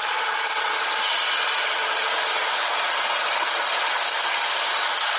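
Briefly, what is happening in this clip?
Shopsmith running at slow speed, its conical sanding disc grinding the edge of a steel knife blade held in a sliding jig: a steady grinding of abrasive on steel over the machine's running sound.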